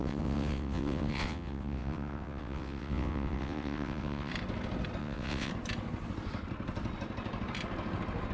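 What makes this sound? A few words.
go-kart engine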